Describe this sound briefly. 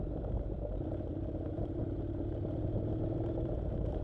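Honda NC700 motorcycle's 670 cc parallel-twin engine running at low revs while riding a dirt road.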